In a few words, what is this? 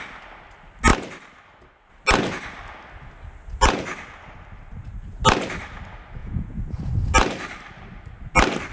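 pistol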